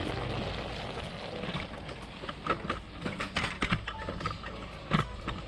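Several sharp clinks and knocks of a cooking utensil against a metal pot of chop suey, over a steady low rumbling hiss; the knocks come in the second half, the loudest near the end.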